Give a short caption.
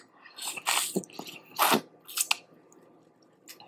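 Boiled crawfish being eaten.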